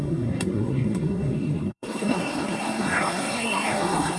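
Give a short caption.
Jet aircraft noise on an airport apron: a steady high whine over a rumble.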